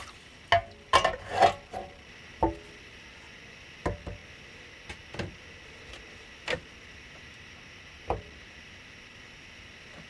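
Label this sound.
pouring wax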